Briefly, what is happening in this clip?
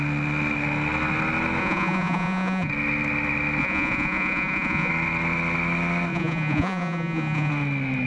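Engine of a YCF 125cc four-stroke single-cylinder pit bike heard from on board, running hard on track. Its pitch climbs under acceleration and sinks when the rider eases off into corners, with several sudden jumps in pitch at gear changes. A steady high whine sits over it.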